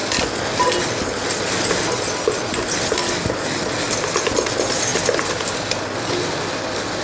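Water simmering in a steel saucepan under a glass bowl bain-marie: a steady low hiss with scattered small pops and ticks.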